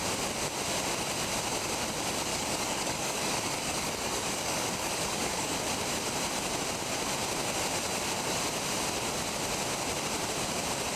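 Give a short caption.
Whitewater rapids rushing steadily over and around boulders, a constant noise of moving water with no breaks.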